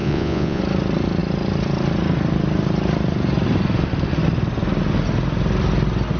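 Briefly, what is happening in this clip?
Street traffic at a railway level crossing: motorcycle engines running as motorbikes and a motorcycle-powered becak cross the tracks, over a steady low rumble, with a few short sharp clicks.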